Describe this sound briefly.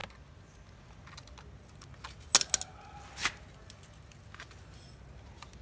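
Thin wire being twisted and worked with pliers against a plastic crate: scattered light clicks and scrapes.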